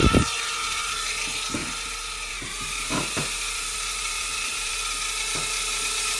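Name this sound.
drone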